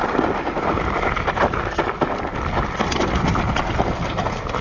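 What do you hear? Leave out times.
Riding noise from a Voodoo Zobop-e electric mountain bike on a rough trail: a steady rumble of tyres and wind, with scattered rattles and knocks from the bike over bumps.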